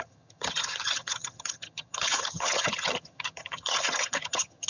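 Plastic trading-card pack wrapper crinkling and tearing as a baseball card pack is ripped open and the cards are handled. The rustling comes in irregular bursts, the longest about halfway through.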